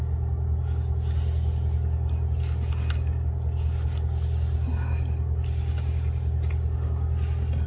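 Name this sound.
hum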